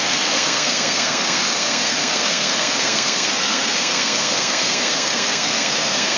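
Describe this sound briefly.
Waterfall of about 7 m with a strong flow, water pouring over rock and crashing into its plunge pool: a steady, loud rushing hiss.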